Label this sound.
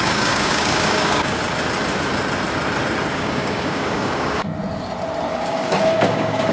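traffic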